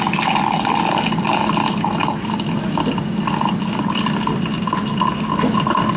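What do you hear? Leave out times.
Hot water poured from a kettle into a ceramic mug.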